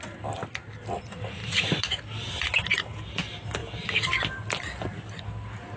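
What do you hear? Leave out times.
Steel spoon clinking and scraping against a plate as it cuts through a soft, milk-soaked semolina pitha.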